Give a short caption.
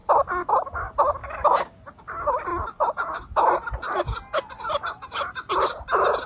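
Chukar partridges calling.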